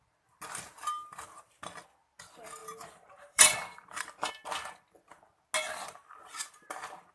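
Metal spatula stirring and scraping through noodle broth in a metal wok, with irregular clanks against the pan. The loudest clanks come about three and a half seconds in and again about five and a half seconds in.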